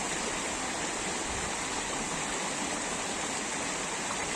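Shallow mountain stream running over rocks: a steady, even rush of water with no breaks.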